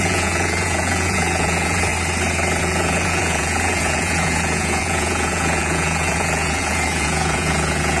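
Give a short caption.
Truck-mounted borewell rig drilling with a compressed-air down-the-hole hammer, its engine and compressor running. There is a dense, steady hammering hiss as air blasts muddy water and rock cuttings out of the hole.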